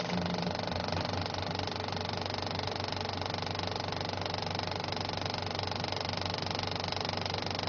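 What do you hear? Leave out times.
Film projector running: a rapid, steady mechanical clatter that starts abruptly over a low hum.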